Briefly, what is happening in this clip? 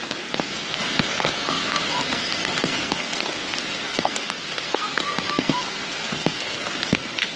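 Steady rain in a forest, with large drops landing on leaves as frequent sharp taps.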